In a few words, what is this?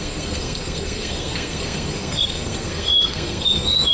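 tailorbird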